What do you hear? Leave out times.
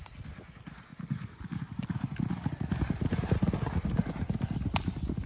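Two racehorses galloping on a dirt track.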